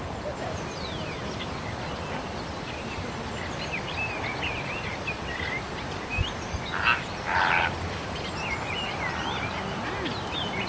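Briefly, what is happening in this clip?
A flock of flamingos calling continuously, many overlapping short honking and gabbling calls.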